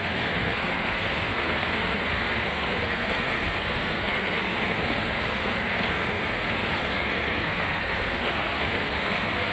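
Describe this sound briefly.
Small waterfall pouring onto rocks, a steady rushing hiss of falling and splashing water.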